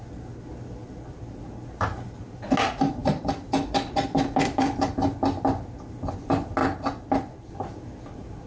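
Kitchen knife striking a plastic cutting board in a quick run of short, sharp taps, about four or five a second, as it cuts through chicken drumstick tendons; a single knock comes about one and a half seconds in, and the first tap of the run is the loudest.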